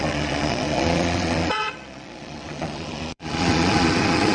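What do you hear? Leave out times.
Hitachi hydraulic excavator's diesel engine running steadily under work, with a steady whine held over the drone.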